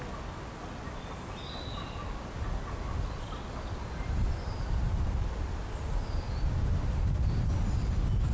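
Small birds chirping in woodland over a low, gusty rumble of wind on the microphone that grows stronger in the second half.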